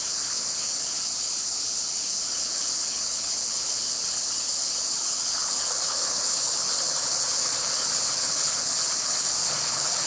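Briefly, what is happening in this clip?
Steady, loud high-pitched insect chorus, cicadas or crickets in roadside forest.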